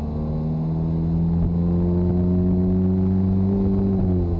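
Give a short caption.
Ferrari F430's V8 engine heard from inside the cabin under hard acceleration.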